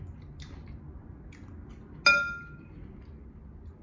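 A metal fork strikes a ceramic bowl about two seconds in: one sharp clink that rings briefly. A few faint taps come before it.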